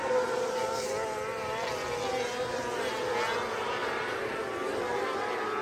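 Several 600cc micro sprint cars racing together, their high-revving motorcycle engines overlapping and rising and falling in pitch as they go round the track.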